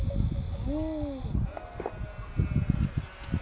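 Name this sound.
sheep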